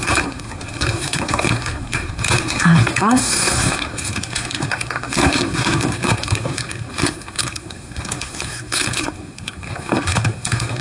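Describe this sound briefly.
Plastic strapping band clicking, rubbing and snapping as strips are threaded and pulled through a tight hand weave.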